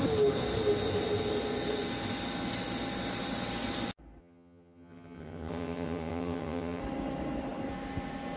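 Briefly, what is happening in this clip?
Vertical CNC lathe turning a cast iron compressor housing under flood coolant.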